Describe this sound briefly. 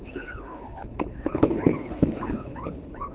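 Fireworks display: scattered sharp bangs and crackles among many short, high-pitched, wavering squeals.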